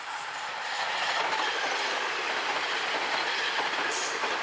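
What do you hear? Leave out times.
Taiwan Railways Tze-Chiang Express electric multiple unit passing close by at speed.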